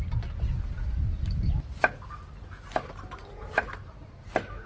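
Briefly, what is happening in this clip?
Large knife chopping a head of cabbage on a round wooden chopping board.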